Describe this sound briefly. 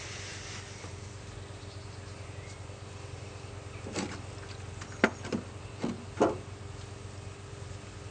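A metal tin of teak oil being handled on a wooden workbench.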